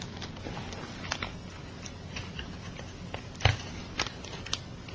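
Scattered small clicks and taps of a Canon T90 camera's plastic top cover being handled and seated back onto the body, with one louder knock about three and a half seconds in, over a faint steady hum.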